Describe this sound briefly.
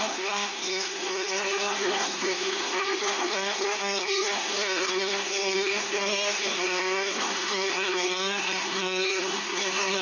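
Two petrol brush cutters running hard while cutting through grass and weeds, their engine pitch wavering up and down as the heads bite in and free up.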